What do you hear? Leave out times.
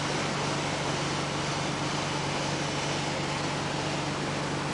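A steadily running engine: an even drone with a constant low hum and no change in speed.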